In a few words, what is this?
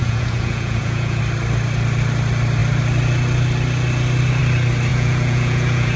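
ATV engine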